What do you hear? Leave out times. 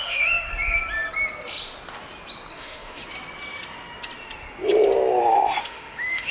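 Birds chirping and singing in short repeated calls.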